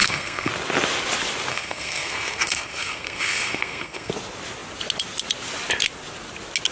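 Multi-tool knife blade shaving and splitting a dry wooden sliver into thin strips, a scrape then a quieter run of whittling. About four and a half seconds in comes a quick run of sharp metal clicks, then more clicks near the end, as the multi-tool is worked and folded.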